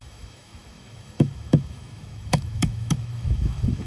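Five sharp knocks over about two seconds as items are set down on a wooden board and table, with a low buzz beneath them.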